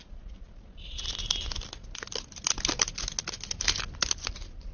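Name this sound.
candy wrapper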